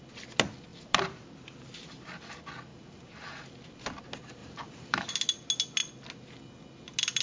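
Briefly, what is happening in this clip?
Half-inch ratchet clicking in short bursts as its handle is swung back between strokes, loosening the 24 mm hex of an oil filter housing cap counterclockwise.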